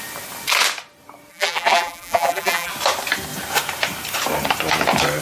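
A foil freeze-dried meal pouch being pulled open by hand: a sharp snap of the seal coming apart about a second in, then the stiff foil crinkling and crackling as it is spread open.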